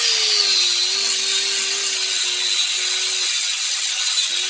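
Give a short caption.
Parkside PWS 125 E4 angle grinder with a sanding disc working a rusty steel bar: a steady motor whine with the hiss of the abrasive on the metal.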